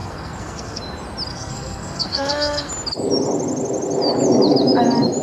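Small birds chirping and twittering with many quick high notes, over a steady outdoor background noise that shifts abruptly about three seconds in.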